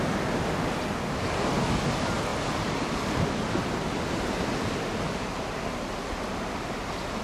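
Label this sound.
wind and water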